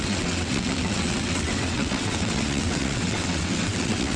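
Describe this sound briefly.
Freight train of empty flat wagons rolling past behind a diesel locomotive: a loud, steady rumble of wheels on rail, unchanging throughout.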